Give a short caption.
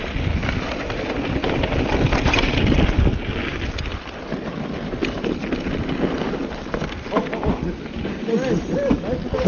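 Mountain bike riding fast down a dirt singletrack: knobby tyres rolling and crunching over dirt and roots, with the bike rattling and clattering over bumps throughout and wind rushing past the microphone.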